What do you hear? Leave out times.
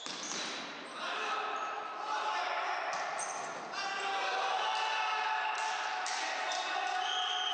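Futsal ball being kicked and bouncing on a wooden sports-hall floor, many sharp hits one after another, with players' shouts echoing around the hall.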